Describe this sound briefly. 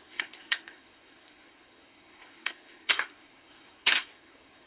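Scattered small clicks, taps and knocks of plastic and metal parts being handled while assembling a CYMA CM.041K airsoft submachine gun: small screws and a key worked at its front end, parts set down. A few of the clicks are sharp and louder than the rest.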